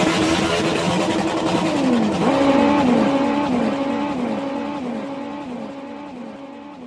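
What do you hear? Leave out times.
An engine revving and accelerating.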